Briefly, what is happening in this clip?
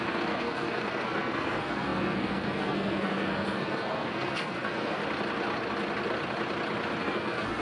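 Fire truck's diesel engine running steadily, a loud, even rumble and hiss, most likely the engine of the Magirus turntable ladder.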